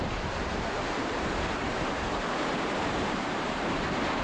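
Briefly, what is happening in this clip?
Steady rush of surf breaking on the shore, mixed with wind buffeting the microphone, and faint chatter from a crowded beach.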